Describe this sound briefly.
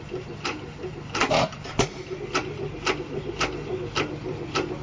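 Ideal vertical hit-and-miss stationary engine running.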